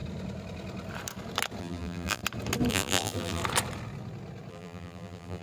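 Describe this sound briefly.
Car engine running slowly as the tyre rolls over a hard plastic toy pram holding a doll.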